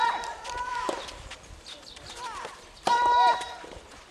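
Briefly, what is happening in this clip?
Soft tennis rally: short sharp pops of rackets hitting the rubber ball.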